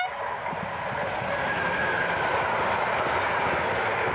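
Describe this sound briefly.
Freight train hauled by a Bombardier Traxx F140 DC electric locomotive.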